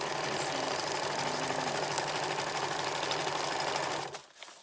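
Singer electric sewing machine running at a steady speed, stitching a bandana onto plastic film. It stops abruptly about four seconds in, leaving only faint clicks and rustling of the material being handled.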